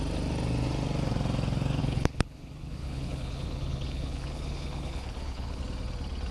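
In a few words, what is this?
motorcycle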